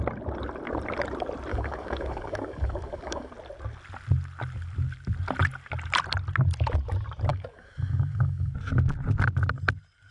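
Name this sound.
water splashing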